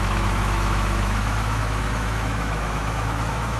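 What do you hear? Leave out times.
Heavy diesel engine of earthmoving machinery running, its pitch stepping up and down as the load changes, over a steady mechanical hiss.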